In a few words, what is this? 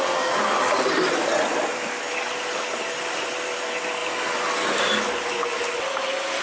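trolling motor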